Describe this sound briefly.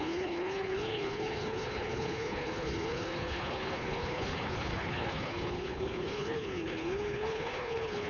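Dirt-track race car engine running at high revs for a long stretch, its pitch wavering up and down as the throttle is worked.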